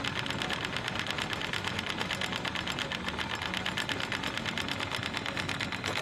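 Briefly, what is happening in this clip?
A boat engine running steadily with a rapid, even knocking rhythm.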